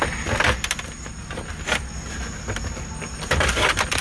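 Plastic panel removal tool prying at a car's plastic dash trim panel: a few sharp clicks and knocks of plastic on plastic, the sharpest about half a second in and a cluster near the end, over a steady low hum.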